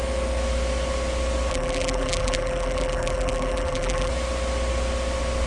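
Steady background hum and hiss from the recording microphone, with a faint constant high tone held throughout.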